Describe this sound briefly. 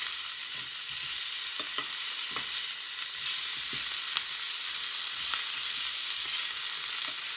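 Whole prawns and chopped red onion sizzling in a stainless steel frying pan, with a steady frying hiss. A metal spoon scrapes and clinks against the pan as they are stirred.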